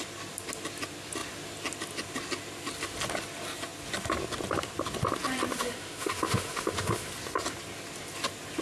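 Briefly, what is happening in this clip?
Guinea pig chewing and rooting in hay.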